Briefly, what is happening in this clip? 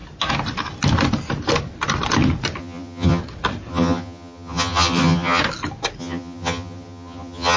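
Irregular clicks, taps and light clatter of plastic and metal laptop parts being handled while a Compaq Presario CQ57 is taken apart and its motherboard is lifted out of the case.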